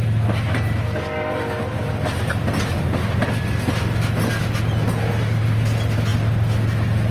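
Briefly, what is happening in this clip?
CSX freight train's hopper cars rolling past, a steady rumble of steel wheels on rail with clickety-clack.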